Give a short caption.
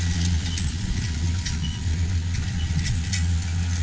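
Versatile 260 tractor's engine running steadily while pulling a 16-row John Deere 1770 corn planter, with scattered light ticks and rattles.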